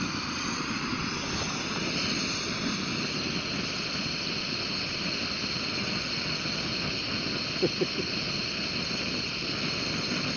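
Jetboil stove's gas burner running with a steady hissing roar. Two brief knocks about seven and a half seconds in.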